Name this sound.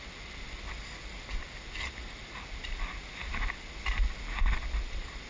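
footsteps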